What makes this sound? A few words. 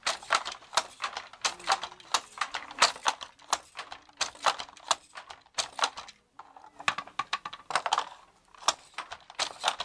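handloom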